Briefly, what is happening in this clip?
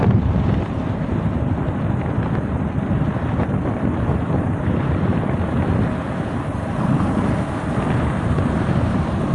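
Wind buffeting the microphone of a moving vehicle, over the steady engine and tyre noise of the vehicle driving along a hill road.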